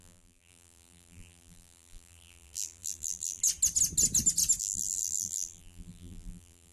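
Velvet-fronted nuthatch giving a fast, high trill of about twenty sharp notes, roughly eight a second, lasting close to three seconds and starting about two and a half seconds in.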